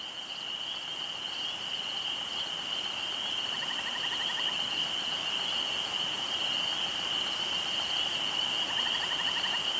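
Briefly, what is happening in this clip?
Distant chorus of calling frogs at dusk, a steady high-pitched ringing.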